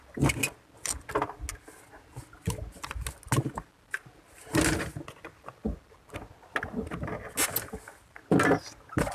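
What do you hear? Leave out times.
Handling noises as a caught fish is unhooked with a hand tool: irregular small clicks, rattles and knocks, a few of them louder.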